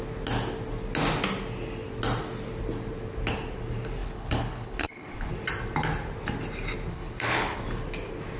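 Metal spoon clinking against a glass bowl while stirring boiled sweet corn kernels: about eight sharp clinks at uneven intervals, the loudest near the end.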